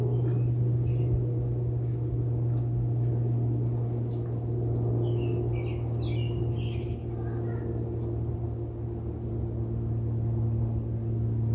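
A steady low hum, with a few faint high squeaks about five and a half to seven and a half seconds in.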